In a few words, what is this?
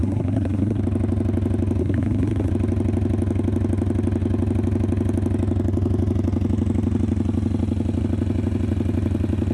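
motorcycle engine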